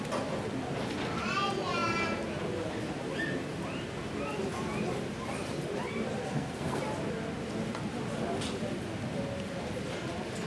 EuroAirport Basel-Mulhouse-Freiburg - departure gate
(binarual) waiting in the line to the gate in the busy and crowded departure terminal